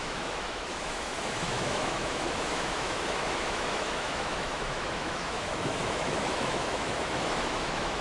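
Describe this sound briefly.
Steady wash of sea waves on a shore, swelling and easing slowly.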